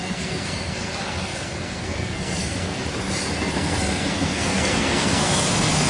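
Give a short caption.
CSX double-stack intermodal freight train passing.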